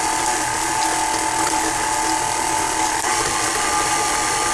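KitchenAid stand mixer running steadily, its flat beater paddle mixing eggs, vanilla and molasses into creamed butter and sugar: an even motor whine with a few faint ticks.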